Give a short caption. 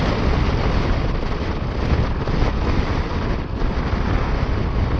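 Steady wind buffeting the microphone on a moving Honda Transalp 700 motorcycle, with engine and road noise underneath.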